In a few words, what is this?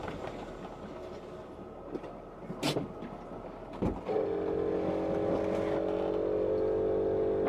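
car suspension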